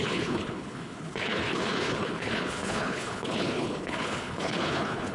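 WECO Stardust compound firework cake firing shot after shot: about nine sharp launch bangs, roughly one every half second to second, each followed by a fading hiss.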